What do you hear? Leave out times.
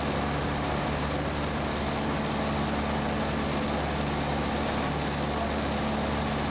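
Light aircraft's engine and propeller droning steadily at cruise, heard from inside the cabin, with a constant low hum under a broad rushing noise.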